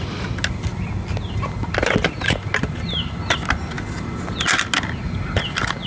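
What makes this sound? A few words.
rooster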